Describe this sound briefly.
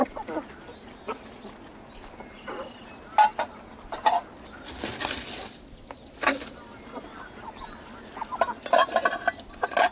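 Hens clucking and pecking at scattered wheat grain.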